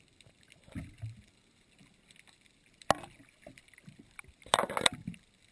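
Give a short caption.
Muffled underwater water noise around a submerged camera: frequent small clicks and knocks, with several louder rushes of moving water.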